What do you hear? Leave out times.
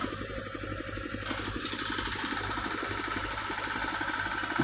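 An engine running steadily with a fast, even knocking beat.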